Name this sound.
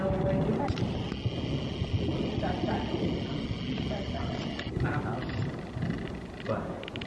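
horse hooves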